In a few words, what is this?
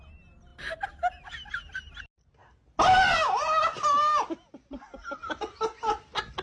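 laughter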